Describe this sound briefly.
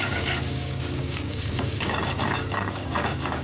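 Radicchio, pine nuts and raisins sizzling in hot olive oil in a metal frying pan, with repeated clicks and scrapes of stirring against the pan.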